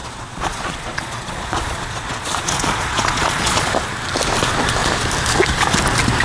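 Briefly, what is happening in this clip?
Hoofbeats of a horse being led in hand on dry grass.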